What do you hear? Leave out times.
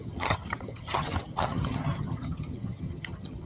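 Footsteps scuffing on a gritty dirt path and crumpled paper litter rustling in a hand.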